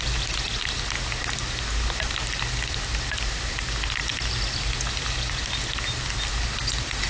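Scattered raindrops ticking irregularly on the camera housing during a thunderstorm, a few ticks a second, over a steady low rumble.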